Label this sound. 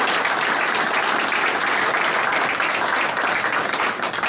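applause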